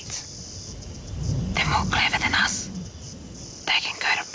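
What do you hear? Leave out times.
Whispering voices in short hushed bursts.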